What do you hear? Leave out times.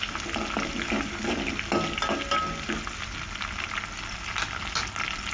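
Sliced onions and curry leaves sizzling in hot oil in an aluminium pot, with a steady hiss.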